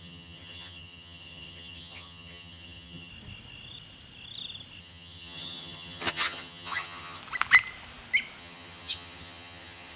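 Night insects trilling in a steady, high, pulsing chorus until about five seconds in. After that comes a run of sharp clicks and short chirps.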